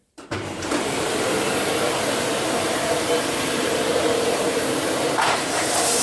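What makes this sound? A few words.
vacuum cleaner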